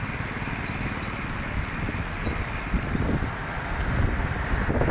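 Wind rushing and buffeting over the microphone of a camera on a moving bicycle, mixed with road noise; the rumble grows somewhat louder near the end.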